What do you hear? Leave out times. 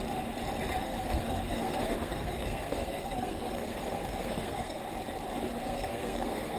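Steady scraping and rattling of a low sled gliding over packed snow as it is towed up a T-bar lift.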